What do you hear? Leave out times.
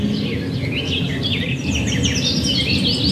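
Small birds chirping and calling in repeated short phrases over a low hum.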